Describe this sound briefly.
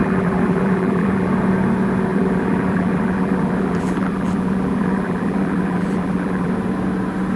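Helicopter droning steadily, with a low steady tone, slowly fading as it moves away.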